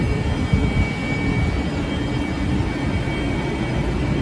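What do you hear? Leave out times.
Passenger train of double-deck and single-deck coaches rolling past the platform at low speed, with a steady rumble of wheels on rail and a thin steady whine over it for the first two thirds.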